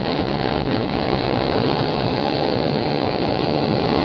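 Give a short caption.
Twin WDG-3A ALCO diesel locomotives pulling a passenger train away under load, their engines running together with the rumble of the coaches rolling over the rails. The sound stays loud and steady.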